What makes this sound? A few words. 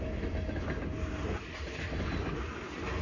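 freight train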